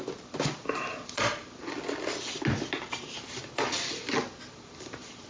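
A cylindrical coffee canister being opened by hand: a few sharp clicks and knocks from the lid and container, the loudest about a second in, with light rustling of packaging in between.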